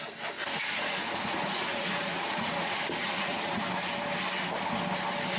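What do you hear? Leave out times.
Electric concrete mixer running, its steel drum turning over a wet cement-and-sand load: a steady hum under a constant gritty rattle and slosh.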